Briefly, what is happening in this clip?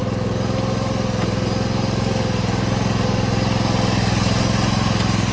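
Craftsman garden tractor's 12 hp overhead-valve engine running steadily under load as it drives through a water-filled muddy ditch, with knobby tyres churning and splashing the water.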